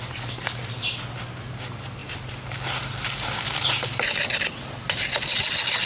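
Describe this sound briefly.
Machete blade chipping and scraping at the hard, dry earth of a termite mound in quick repeated strokes.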